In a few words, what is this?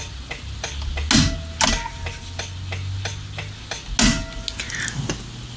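car electrics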